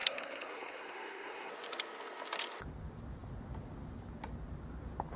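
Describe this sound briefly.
Scattered light clicks and taps of metal parts being handled as a front wheel and axle are fitted into a mini bike's forks.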